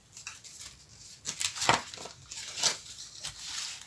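Light clicks and rustles of plastic paint pots and cups being handled and set down on a tabletop, with the loudest knocks about two and about three seconds in.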